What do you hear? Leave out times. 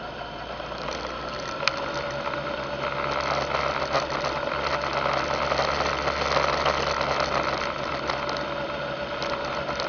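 A vehicle's engine runs steadily while it stands still.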